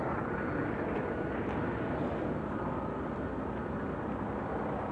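Steady rumble of road traffic, with heavy trucks passing close by.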